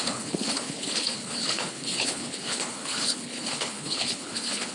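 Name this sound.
footsteps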